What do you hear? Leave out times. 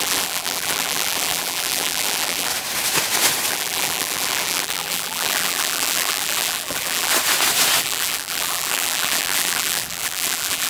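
Thin plastic bag crinkling and rustling loudly as it is shaken and squeezed by hand to toss shredded green onions with seasoning.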